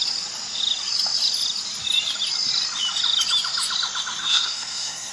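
Forest ambience of insects and birds: a steady layer of high chirps and trills, joined from about three seconds in by a rapid pulsing call of some eight beats a second that stops near the end.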